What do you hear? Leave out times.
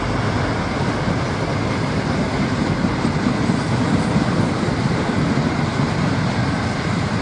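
Freight train hauled by diesel locomotives passing.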